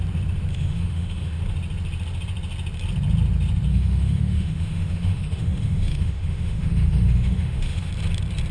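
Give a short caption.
Car driving slowly, heard from a camera on its hood.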